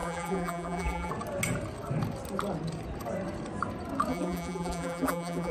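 Glass stirring rod clinking against a glass beaker while sugar is stirred into water: faint, scattered clinks, the sharpest about one and a half seconds in, with a few more later.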